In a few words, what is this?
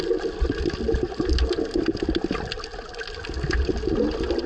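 underwater water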